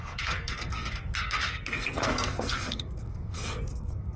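Quick metallic clicks and clinks from a spinning reel being cranked as braided line is wound onto it, over a low wind rumble on the microphone.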